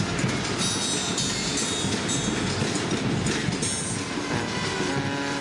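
Street brass band playing: drums beating busily under brass, with held horn notes coming through in the last second or two.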